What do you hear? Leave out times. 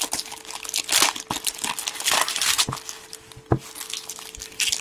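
Foil trading-card pack wrappers being torn open and crumpled by hand, an irregular run of sharp crinkles and rips.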